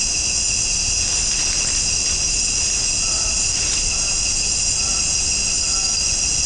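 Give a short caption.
Chorus of crickets and other insects, trilling steadily in several high-pitched layers.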